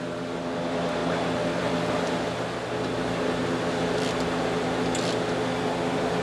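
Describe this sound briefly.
A steady mechanical background hum of several fixed tones.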